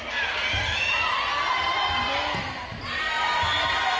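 A series of dull thuds from a volleyball being hit and players moving on a hardwood gym floor during a rally, with spectators' and players' voices calling out.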